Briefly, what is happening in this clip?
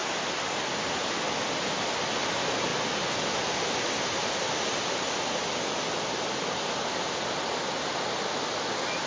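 Ocean surf breaking and washing up on a sandy beach.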